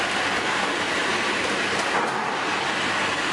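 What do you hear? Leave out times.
Vacuum cleaner unit of a packing machine running with a steady, loud noise.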